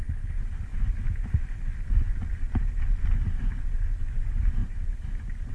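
Bicycle rolling fast down a rough gravel and rock road: a steady low rumble with many irregular knocks and rattles as the tyres hit stones.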